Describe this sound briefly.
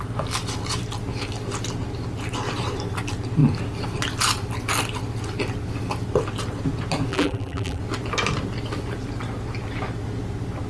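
Close-up chewing and biting of crispy fried chicken, with irregular sharp crunches of the breading and mouth sounds scattered throughout, over a faint steady low hum.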